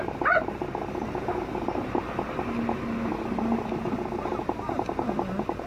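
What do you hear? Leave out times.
Flat-coated retriever puppies whining and squealing, a steady chatter of short high-pitched whimpers that rise and fall.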